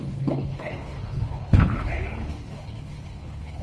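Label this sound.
vehicle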